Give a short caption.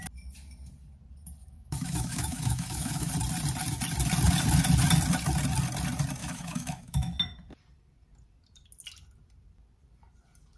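Kitchen work sounds.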